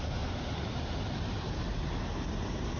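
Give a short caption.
River water pouring over low concrete weirs, a steady rushing.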